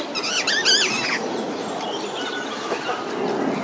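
Rose-ringed parakeet giving one harsh, wavering screech about a second long near the start, followed by softer chirps.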